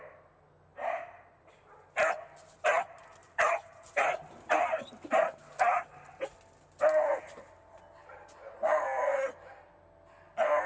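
Beagle baying while on a scent: a run of about a dozen loud barks, most short and a few drawn out into longer bays.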